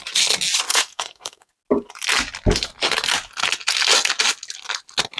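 A Topps Allen & Ginter baseball card pack being torn open by hand: the wrapper crinkles and rips in several short spells, with a dull knock about two and a half seconds in.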